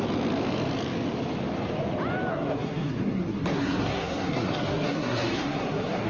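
Off-road motorcycle and ATV quad engines running and revving in a group. The sound changes abruptly about three and a half seconds in.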